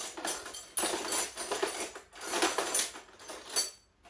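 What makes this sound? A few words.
wrenches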